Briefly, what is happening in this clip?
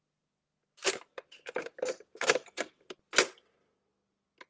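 The metal action of a Maxim Prototype machine gun being worked by hand.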